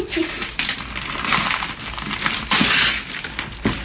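Brown wrapping paper and tape being pulled and torn off a cardboard parcel: a run of irregular crinkling, ripping rustles, the loudest a little under three seconds in.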